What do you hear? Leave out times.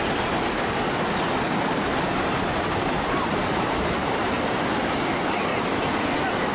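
River water rushing steadily over a series of low stepped rock cascades.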